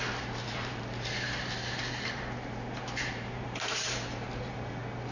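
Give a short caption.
Steel 14-inch flat trowel clinking and scraping against a hawk as joint compound is loaded, alternating with longer hissy scraping strokes as the compound is skimmed across the drywall ceiling. A steady low hum runs underneath.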